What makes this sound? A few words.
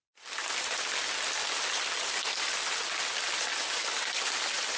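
rain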